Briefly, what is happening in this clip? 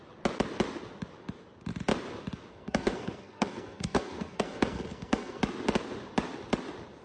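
Fireworks display.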